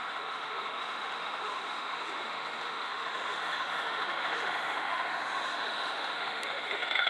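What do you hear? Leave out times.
Model Class 37 diesel locomotive 37114 running.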